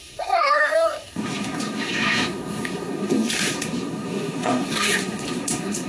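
A wet cat in a bathtub gives one meow. Then water sloshes and splashes in a bubble bath as ferrets move about in it, with several sharper splashes.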